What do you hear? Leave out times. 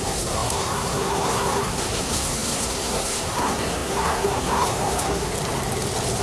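Steady hiss of falling water, like a waterfall or heavy rain.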